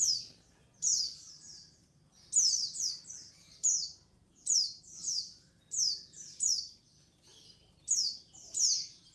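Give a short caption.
Female white-eye (pleci) calling noisily: short, high, downward-sweeping notes in quick clusters of two to four, repeated over and over without pause. It is a female's call to a male, used to provoke males into answering and singing.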